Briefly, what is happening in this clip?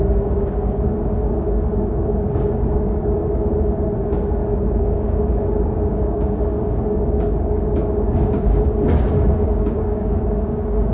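Scania K280UD double-decker bus heard from inside the lower deck on the move.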